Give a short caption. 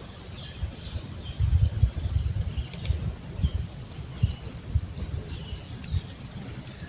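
Insects chirping in the grass.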